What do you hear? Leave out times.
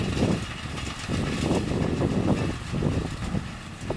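Tractor engine running steadily under load as it pulls and drives a round baler through straw, heard from a distance.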